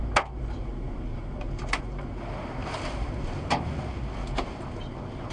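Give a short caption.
Hailstones and rain striking the roof and windscreen of a Toyota LandCruiser Troop Carrier, heard from inside the cabin.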